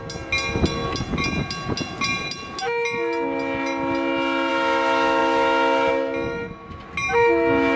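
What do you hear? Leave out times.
Diesel switcher locomotive approaching with its bell ringing steadily over the engine's rumble.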